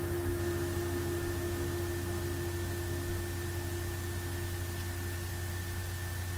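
Steady electrical hum with a clear, unchanging tone and a faint higher whine over light hiss, slowly fading a little; no other sound.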